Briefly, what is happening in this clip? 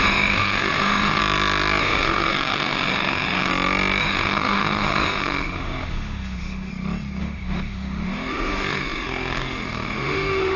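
ATV engine idling, revving briefly a couple of times.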